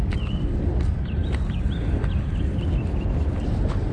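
Steady low rumble of wind buffeting the microphone, with a scattering of short, high, slightly falling chirps over it.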